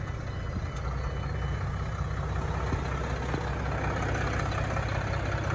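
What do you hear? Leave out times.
A Mack MP8 inline-six diesel engine idling steadily.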